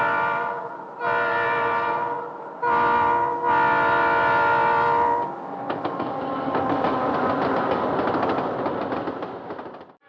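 Locomotive horn sounding the grade-crossing pattern: two long blasts, a short one and a long one, signalling a train approaching a crossing. A train's wheels then clatter over the rail joints as it passes, cutting off suddenly near the end, just before another horn blast begins.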